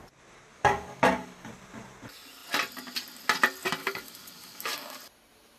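Tap water running into a stainless steel sink while a rusty axe head is rinsed and rubbed by hand, with metal knocking and scraping against the sink. Two sharp knocks come about half a second in, and the water stops shortly before the end.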